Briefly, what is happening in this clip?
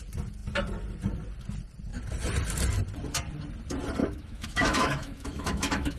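Kindling crackling as it catches in a small wood-burning stove, with scattered sharp clicks and metal knocks as the stove door rail and top fittings are handled. A steady low hum runs underneath.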